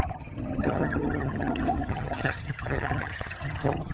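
A phone's microphone held underwater in a swimming pool: muffled bubbling and gurgling with dull knocks, starting sharply as it plunges under and cutting off as it comes back up at the end.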